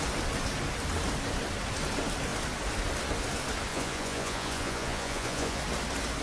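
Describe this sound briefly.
Steady rain falling.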